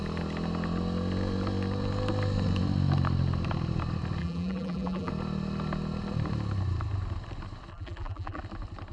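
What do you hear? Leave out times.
Sinnis Apache 125's single-cylinder engine while riding.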